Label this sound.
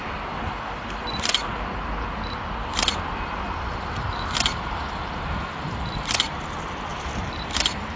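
clicks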